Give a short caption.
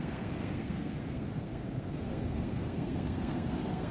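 Ocean surf breaking and washing up the beach, mixed with a steady rumble of wind on the microphone.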